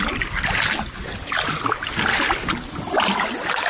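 Small waves lapping irregularly against a kayak hull, with light wind on the microphone and one sharper slap near the end.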